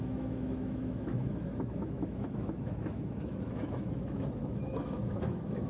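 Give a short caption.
Excavator's diesel engine running steadily, heard from inside its cab.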